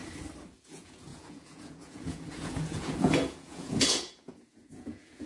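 A cardboard box being tipped and rustled as an artificial Christmas tree's folding metal stand slides out, with metal clanks on a tile floor and one loud clatter about two-thirds of the way in.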